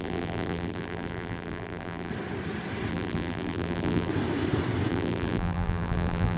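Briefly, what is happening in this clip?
Wind and road noise inside a Tesla Model S 85D at track speed.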